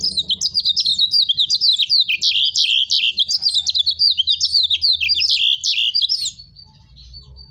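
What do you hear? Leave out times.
Caged house finch singing long, warbling phrases.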